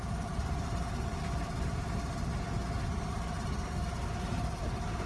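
A catamaran's engine running steadily while under way: a constant low rumble with a steady hum through it.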